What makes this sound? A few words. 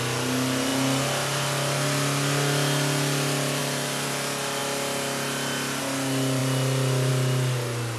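car engine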